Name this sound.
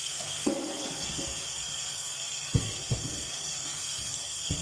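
hiss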